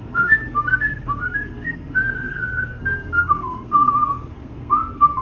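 A person whistling a tune: a run of short notes with one longer held note a little past one and a half seconds in, then falling notes.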